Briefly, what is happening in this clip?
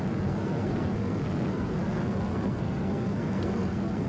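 Steady drone of a Boeing 787-9's cabin at cruise: jet engine and airflow noise heard from a passenger seat.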